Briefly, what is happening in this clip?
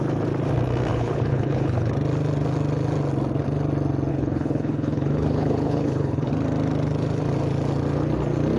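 1985 Suzuki four-wheeler's engine running steadily.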